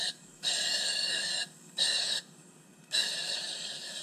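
Dual-voltage powder coating gun spraying powder: a steady hiss of air and powder that stops for a moment three times and starts again, as the gun is shut off and triggered again.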